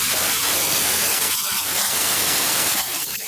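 Steady hiss of static, like white noise, filling the sound track.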